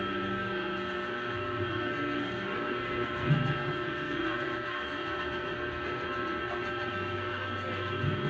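A steady hum with several held tones throughout, and a lower drone that comes and goes.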